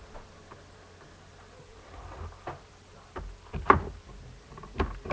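A few irregular knocks and clicks, the loudest about four seconds in.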